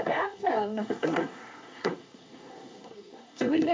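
A young child's voice sounds without clear words, with one sharp knock about two seconds in as a plastic baby bathtub is handled on a table.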